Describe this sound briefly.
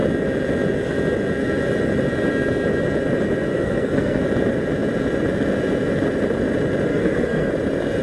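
Motor vehicle driving at a steady speed: a steady engine hum with a faint whine that shifts slightly in pitch early on, mixed with road and wind noise.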